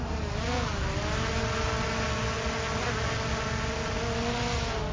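Quadcopter camera drone hovering close by: a steady propeller whine whose pitch wavers in the first second, then holds level over a rushing noise. It cuts off abruptly about five seconds in.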